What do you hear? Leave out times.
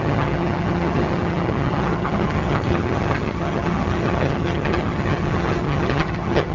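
Tata backhoe loader's diesel engine running under load as the machine drives forward pushing earth with its front bucket, the engine note shifting up and down as it works. Scattered knocks and clanks are heard over it.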